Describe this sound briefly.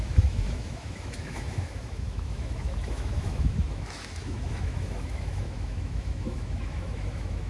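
Low, steady outdoor rumble beside open water.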